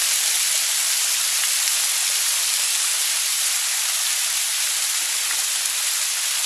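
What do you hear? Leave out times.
Thin waterfall spilling and splashing down a layered sandstone rock face: a steady hiss of falling water.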